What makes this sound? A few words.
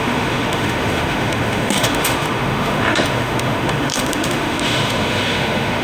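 case latch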